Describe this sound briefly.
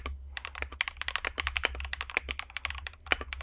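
Fast continuous typing on a Gray Studio Think 6.5 v2 gasket-mount mechanical keyboard with Panghu Giant v6 switches on an FR4 plate, an aluminium top and polycarbonate bottom case, only PCB foam, and C64 keycaps.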